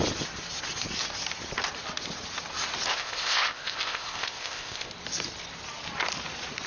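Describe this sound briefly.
Pen and marker strokes scratching on paper, with rustling and small knocks from the sheet being handled.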